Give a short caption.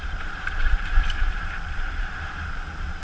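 Mountain bike descending a dirt forest singletrack: wind buffeting the helmet camera's microphone over a steady rumble of tyres on the trail, with scattered knocks and rattles as the bike hits bumps and roots.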